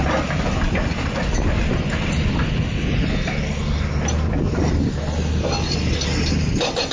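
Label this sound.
hydraulic breaker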